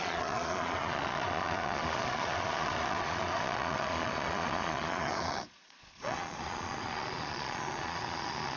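Hand-held gas torch burning with a steady, loud rushing hiss as its flame heats a metal engine thermostat to test whether it opens. The sound cuts out for about half a second around six seconds in, then resumes a little quieter.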